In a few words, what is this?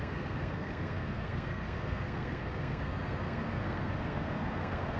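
mechanical hum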